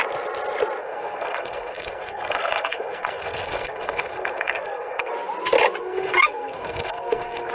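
Handling sounds of gluing and fitting a wooden beam: small clicks and rustles from a wood glue bottle and the wooden strip, over a faint steady hum. A sharp knock about five and a half seconds in and a second just before seven as the beam is set down on the shelf.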